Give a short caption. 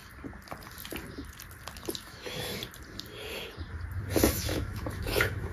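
Close-miked chewing and wet mouth smacks of people eating ripe jackfruit bulbs: soft irregular clicks throughout.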